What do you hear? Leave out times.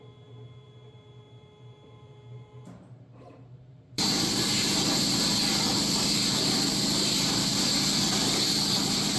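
CNC plasma cutter: a low steady hum, a brief click.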